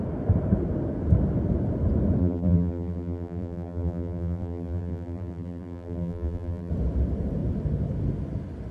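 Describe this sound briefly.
Thunder in a rainstorm.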